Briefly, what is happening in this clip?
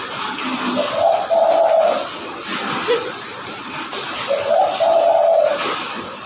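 A dove cooing.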